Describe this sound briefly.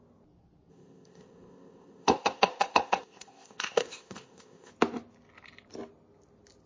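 Kitchen food-prep handling sounds.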